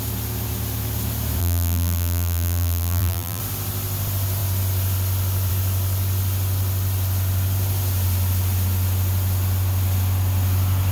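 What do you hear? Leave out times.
Tractor engine running steadily, driving a three-point rotary broom; a low steady hum whose note shifts.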